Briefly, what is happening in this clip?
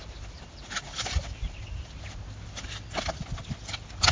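Dry firewood branches knocking and clattering against each other as they are handled and stacked on a pile: scattered short knocks.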